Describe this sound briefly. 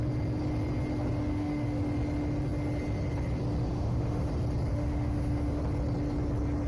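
Loud, steady drone of an aircraft in flight, a dense low rumble with a steady hum running through it.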